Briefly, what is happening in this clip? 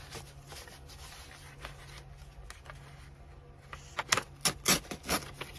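Paper being handled during journal making: intermittent rustling and scraping of paper, with scattered sharp clicks and taps coming in clusters.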